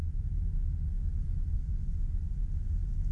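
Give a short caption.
Steady low rumble of a car's engine and road noise heard from inside the moving car.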